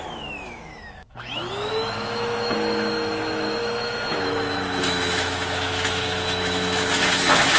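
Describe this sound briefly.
Upright bagless vacuum cleaner running on a thick shag rug.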